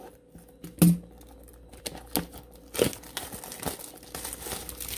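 Crinkling and tearing of the plastic shrink wrap on a sealed booster box as it is handled and unwrapped, with a few sharp knocks; the loudest knock comes about a second in. The crinkling turns dense and continuous from about halfway through.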